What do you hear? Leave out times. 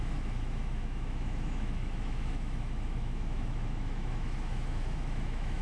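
JCB 116D single-drum road roller's diesel engine running steadily with a deep low rumble as the machine drives along.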